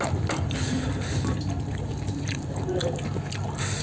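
Wet eating sounds as fried catfish and rice are eaten by hand: a few sharp, wet clicks and smacks from the mouth and the fingers on the food.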